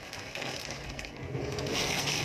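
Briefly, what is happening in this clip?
Close-up eating noises: a person chewing donut and pastry, with scattered crackling and crinkling from handling the food and its wrapping.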